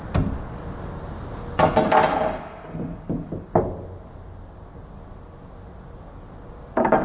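Knocks and clatters of wooden parts and hand tools being handled against a plywood fuselage. The loudest comes about one and a half seconds in with a brief ring, a few lighter knocks follow, and there is another clatter near the end.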